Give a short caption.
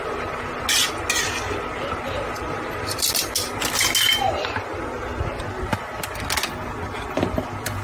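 Utensils and dishes clinking as noodles are served from a frying pan onto a ceramic plate.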